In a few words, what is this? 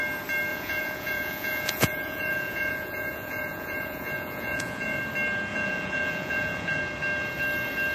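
train horn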